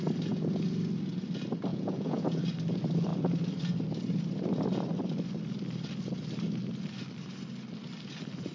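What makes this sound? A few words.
engine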